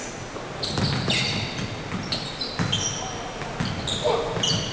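Basketball bouncing on a hardwood gym floor, a few sharp thuds roughly a second apart, with short high-pitched sneaker squeaks from players cutting on the court, echoing in a large hall.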